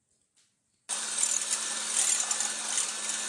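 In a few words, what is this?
hand mixer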